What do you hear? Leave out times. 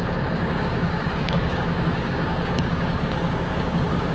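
Steady low rumble of a city bus's engine and running gear, heard from inside the passenger cabin, with a few faint clicks.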